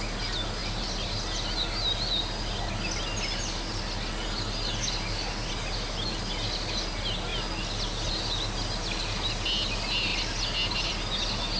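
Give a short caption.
Many small birds chirping and trilling, with quick repeated notes, over a steady low hum.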